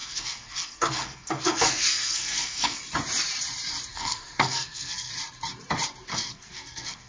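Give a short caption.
A spoon stirring rice in hot oil, scraping irregularly against the bottom of the pan. This is the rice toasting before the broth is added for a risotto.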